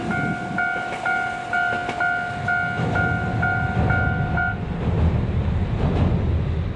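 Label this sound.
crossing alarm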